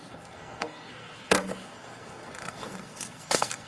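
Tools knocking against a scrap refrigerator's body while pulling copper tubing out of it: a sharp bang with a brief ring about one and a half seconds in, then a quick run of knocks near the end.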